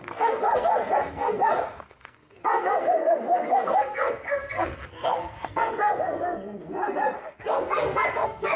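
Dogs barking and yipping in quick runs of short, high calls, several a second, with a brief pause about two seconds in.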